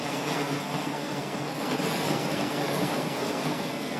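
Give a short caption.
Jet engine noise on an aircraft carrier flight deck: a steady rushing noise with a low hum and a thin high turbine whine above it, holding level throughout.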